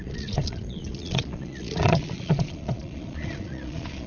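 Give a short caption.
Hands rubbing thick wet masala paste into a scored fish, giving a few short squelching slaps.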